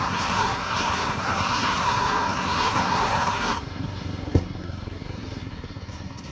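Handheld gas torch burning steadily while heating the aluminium wheel hub's bearing bore so the bearings can go in. The flame shuts off suddenly about halfway through, and a single sharp click follows a moment later.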